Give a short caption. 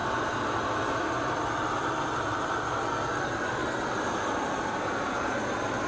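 Handheld gas torch burning with a steady rush of flame as it sears the surface of a tri-tip steak.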